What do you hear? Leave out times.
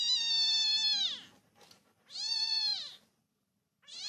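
Kitten mewing.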